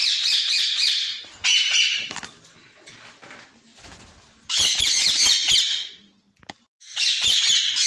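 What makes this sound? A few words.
parakeet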